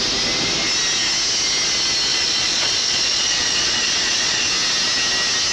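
Angle grinder running against a steel pipe, a loud steady high-pitched whine with grinding noise and no break.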